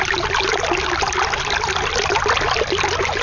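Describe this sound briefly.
Steady rush of a river's water flowing over gravel, with no pauses or changes.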